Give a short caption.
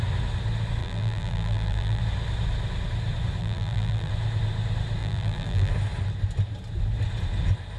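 Praga V3S military truck's air-cooled six-cylinder diesel running with a steady, deep drone, heard from inside the cab as the truck drives along.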